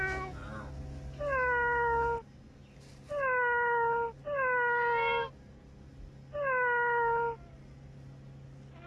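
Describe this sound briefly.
Domestic cats meowing over and over.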